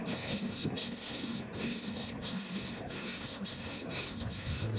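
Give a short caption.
Aerosol can of Triple Thick clear glaze hissing in a run of short sprays as a clear coat is laid over a finished spray-paint canvas.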